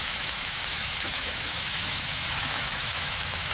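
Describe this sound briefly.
Food sizzling in a sac tava pan: a steady frying hiss with a few sharp pops.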